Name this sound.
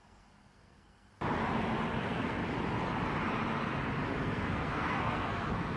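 ambient noise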